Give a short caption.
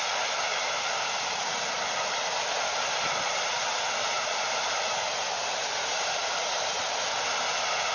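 Freight train of Fals hopper wagons rolling past at speed: a steady clatter and hiss of steel wheels on rail.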